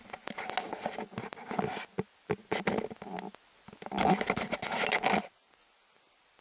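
Scratchy rustling and crackling in irregular bursts with a few sharp clicks, from the camera being handled and moved. It stops about two thirds of the way through.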